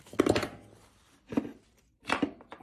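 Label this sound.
butane torch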